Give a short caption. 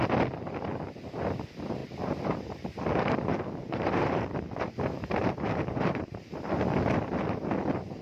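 Strong gusty wind buffeting the microphone, a loud rushing noise that swells and falls away in gusts.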